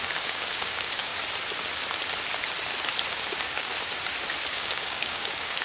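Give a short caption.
Steady rain falling, an even hiss dotted with the ticks of individual drops.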